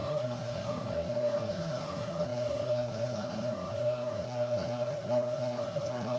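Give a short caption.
A light propeller aircraft's engine running at a steady speed, heard from inside the cabin. A strong constant hum sits over a lower engine note.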